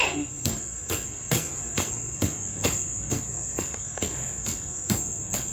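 Crickets trilling steadily, with a sharp tick repeating evenly about twice a second.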